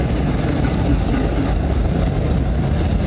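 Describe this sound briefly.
Commuter train's diesel locomotive running, a steady low rumble with a broad noisy wash over it.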